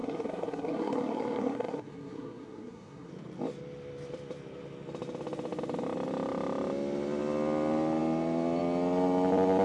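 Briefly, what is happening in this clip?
TM SMR 125 supermoto's two-stroke single with an HGS exhaust, under way.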